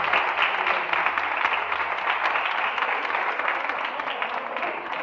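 Audience of seated guests applauding: dense, steady clapping that fades a little toward the end.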